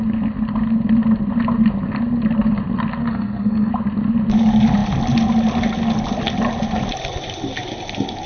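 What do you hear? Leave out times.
Muffled underwater noise picked up through a dive camera's waterproof housing: a constant rush of water.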